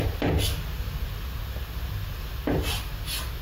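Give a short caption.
Chalk writing on a chalkboard: a run of short, separate scratchy strokes as a Chinese character is written.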